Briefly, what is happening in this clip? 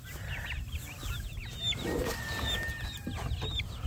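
Young poultry chicks peeping in many short, high chirps.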